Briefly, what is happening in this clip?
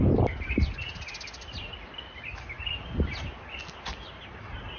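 Many small birds chirping and twittering without a break.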